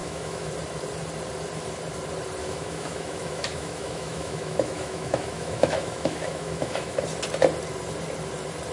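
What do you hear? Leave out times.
Cooking pots, dishes and utensils clinking: a few light clinks.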